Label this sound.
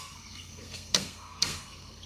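footsteps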